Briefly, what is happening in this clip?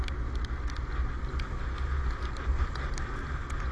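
Wind buffeting the microphone of a camera on a moving scooter, a heavy steady rumble with road and tyre hiss on a wet road. Scattered sharp ticks run through it, fitting raindrops hitting the camera in a light drizzle.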